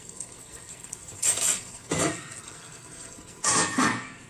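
Stainless steel cookware clattering: a couple of metal knocks against the karahi, then, about three and a half seconds in, a glass lid with a steel rim set down on it, the rim ringing briefly.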